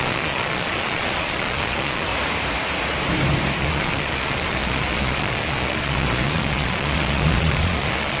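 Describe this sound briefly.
Monsoon rain falling steadily.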